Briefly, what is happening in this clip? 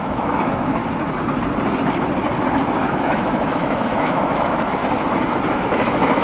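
Steam locomotive hauling its train.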